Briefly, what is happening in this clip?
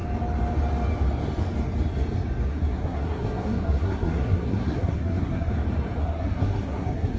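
Freight train of autorack cars rolling past at close range: a loud, steady rumble of steel wheels on the rails with clacking over the rail joints.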